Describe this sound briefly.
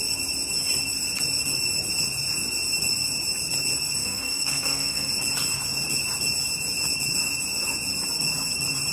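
Steady high-pitched drone of insects in the forest canopy, holding one unbroken pitch with no pulsing.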